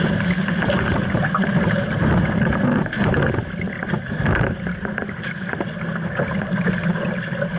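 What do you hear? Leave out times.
Water rushing and splashing along the hull of an RS Aero sailing dinghy driven hard upwind, with wind buffeting the deck-mounted microphone.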